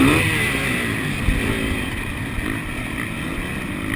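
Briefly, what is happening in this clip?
Dirt bike engine revving up and falling off again and again as it is ridden round a motocross track, heard close up from the handlebars.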